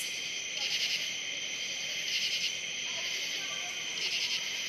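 Chorus of night insects: a steady high trill that swells in pulses every second or so.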